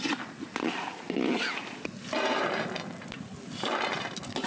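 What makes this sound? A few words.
frying pan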